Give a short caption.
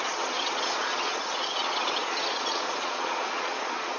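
Airbus A380 jet engines running with a steady rushing noise.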